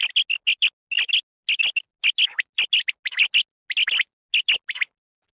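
Quail calling over and over: short, sharp, high-pitched notes in quick pairs and threes, about four a second, with a brief pause about four and a half seconds in.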